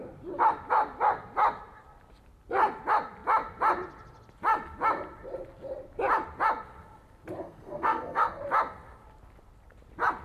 Kruhelska, Przemyśl, Poland - (69) Dogs barking on the way to The Tatars Barrow and The Zniesienie Hill
Binaural recording of dogs barking on the way to The Tatar's Barrow and The Zniesienie Hill.
recorded with Soundman OKM + Sony D100
sound posted by Katarzyna Trzeciak